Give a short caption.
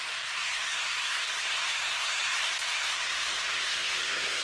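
Steady rain falling with an even hiss.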